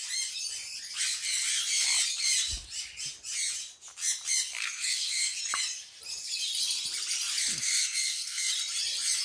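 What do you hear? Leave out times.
Conures squawking and screeching shrilly, many calls overlapping with hardly a break.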